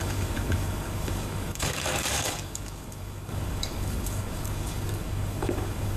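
Thin plastic biscuit wrapper crinkling in a short burst about one and a half seconds in as savoiardi are pulled out of the packet, followed by a few faint ticks.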